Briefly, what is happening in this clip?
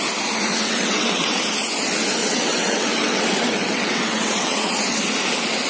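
Steady hiss of traffic on a wet road: tyres swishing through water as cars pass, with rain falling.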